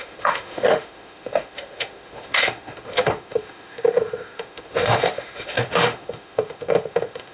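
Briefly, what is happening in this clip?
Irregular clicks, knocks and light metallic clinks of hands fitting a wired amplifier front-panel assembly into a small wooden cabinet.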